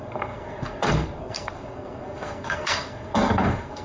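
A string of hard knocks and clicks. The loudest comes about a second in, with a close pair about three and a half seconds in. It is an Instant Pot electric pressure cooker's lid being unlocked and lifted off.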